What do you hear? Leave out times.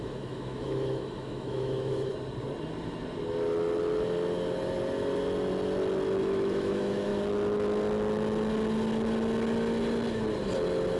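1991 Mazda MX-5's 1.6-litre four-cylinder engine, heard from inside the cabin, pulling up through the revs and dropping back at each gear change or lift several times on track.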